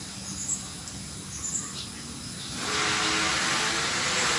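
Steady low background rumble, with a few faint high bird chirps in the first two seconds; about three seconds in, the engine noise of a passing motor vehicle swells up and stays loud to the end.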